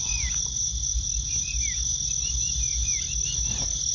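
Insect chorus: crickets trilling steadily at a high pitch, with short falling chirps repeating about twice a second and a low rumble underneath.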